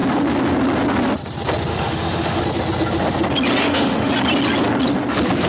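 Steam engine running with a rapid, even chugging clatter, with a short drop about one and a half seconds in and a burst of higher hiss about three and a half seconds in.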